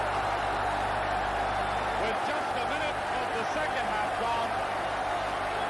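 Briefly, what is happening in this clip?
Large football stadium crowd cheering a goal: a steady, continuous din of many voices from the terraces.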